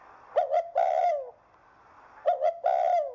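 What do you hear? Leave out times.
Spotted dove cooing over and over in the fast 'thúc gù' style.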